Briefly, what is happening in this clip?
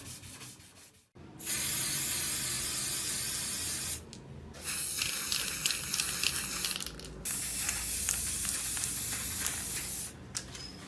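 Sandpaper rubbed back and forth along a wooden tool handle in fast, even strokes.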